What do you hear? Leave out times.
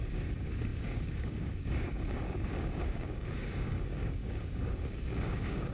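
Race snowmobile running at speed over lake ice, heard from an onboard camera under heavy wind rumble.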